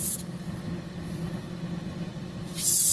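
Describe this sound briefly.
A hand rubbing across the tread of a badly worn tire.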